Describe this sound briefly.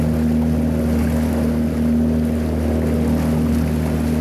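Boat motor running at a steady speed.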